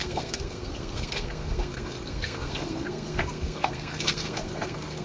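Water lapping and trickling against the hull of an outrigger boat, with scattered small clicks and knocks.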